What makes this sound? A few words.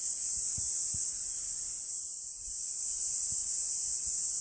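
insects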